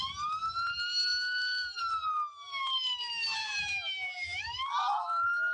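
Police siren wailing, its pitch rising for about two seconds, falling slowly for nearly three, then rising again near the end. Low rumble and scuffing from the body-worn camera run underneath, heaviest at the start.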